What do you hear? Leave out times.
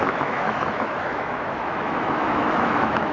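Road traffic: cars passing one after another on a wide multi-lane road, each a rush of tyres and engine that swells and fades.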